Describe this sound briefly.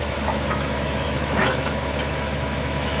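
Hitachi hydraulic excavator's diesel engine running under load as the machine crawls along on its steel tracks, with scattered knocks.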